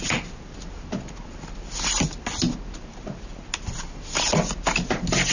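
A deck of Dixit cards being shuffled by hand and dealt out: soft, intermittent rustling and flicking of the cards, with several short sharp snaps.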